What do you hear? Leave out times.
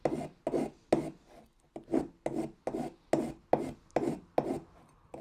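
A flat hand file is stroked back and forth across the teeth of a metal sprocket wheel from an Armortek 1/6-scale Tiger 1 model, deburring the sharp edges off the cogs.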